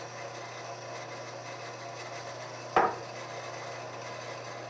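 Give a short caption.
Drill press running, its bit grinding through a gas pipe, over a steady motor hum.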